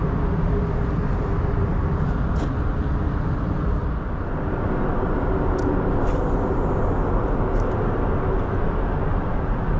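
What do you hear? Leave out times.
Steady rumble of highway traffic on the bridge directly overhead, echoing off the concrete underside.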